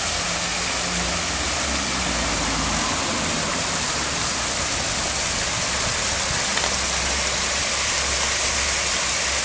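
Steady rush of water pouring from the many spouts of a public stone fountain into its basin, with a low, even rumble underneath.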